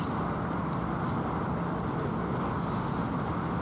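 Steady outdoor background rush with a faint low hum, with a few faint small ticks and short high chirps over it.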